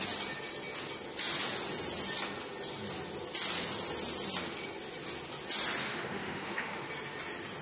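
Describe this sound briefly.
Facial tissue packaging machine for soft plastic-film packs running.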